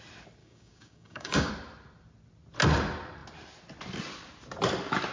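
Spring-loaded M.O.R.E. Hide-A-Step folding step clanking on its bracket as it is worked: two sharp metal clanks about a second and a half apart, the second the louder, then a few lighter clicks near the end as it tucks back up against itself.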